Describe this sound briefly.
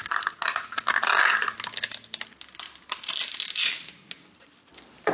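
Workshop handling sounds around a resin 3D printer.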